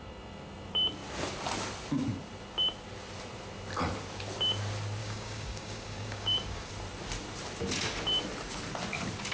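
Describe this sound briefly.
Hospital bedside patient monitor beeping.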